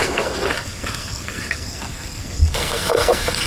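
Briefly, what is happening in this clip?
Metal spoon scraping and clinking against a metal pot in irregular strokes as cauliflower and egg are stirred and broken up into a scramble, over a light sizzle of frying.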